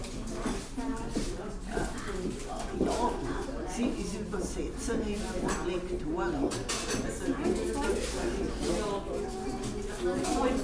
Alt-Urfahr, Linz, Österreich - konditorei jindrak
konditorei jindrak, Hauptort. 35, 4040 linz
Linz, Austria, 18 January 2015, 17:17